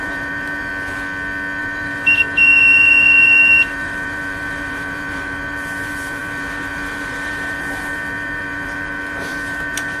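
Multimeter continuity beeper sounding with its probes on a MOSFET's pins: a short blip about two seconds in, then one steady high beep of just over a second. Under it runs a constant electrical hum.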